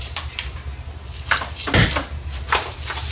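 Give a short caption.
Handling noise from an aftermarket exhaust muffler in its plastic wrapping: scattered crinkles and light clicks.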